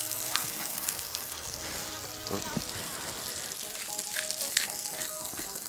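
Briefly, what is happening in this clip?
Cèpe (porcini) mushrooms frying in butter in a pan: a faint, steady sizzle with scattered small pops.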